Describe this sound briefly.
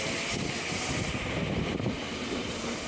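A Tokyo Metro 7000 series electric train running along the platform, with a steady rumble and hiss and scattered wheel knocks from the rails.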